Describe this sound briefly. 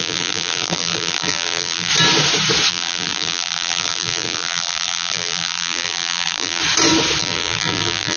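Sliced chillies and shallots sizzling in a wok with a little water while a metal spatula stirs and scrapes the pan, with frequent clinks of metal on metal.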